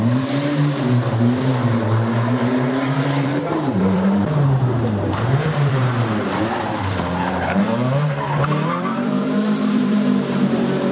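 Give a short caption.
Škoda rally car's engine revving hard, its pitch repeatedly climbing and falling through gear changes and braking.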